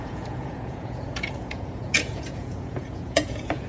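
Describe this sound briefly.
Scattered faint clicks and taps of a slotted serving spoon knocking against the rim of a plastic pressure cooker pot and a plastic chopper bowl as chicken pieces are scooped from sauce and dropped in.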